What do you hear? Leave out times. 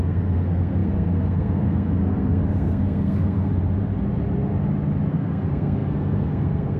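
Steady road noise heard inside a moving car's cabin: engine and tyre drone.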